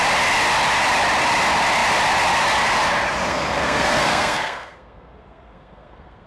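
A railway locomotive passing close by, very loud, with a dense rushing roar. About five seconds in it cuts off suddenly, leaving a quieter steady hiss.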